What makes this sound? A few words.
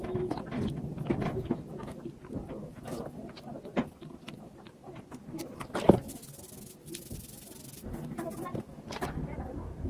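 hair handling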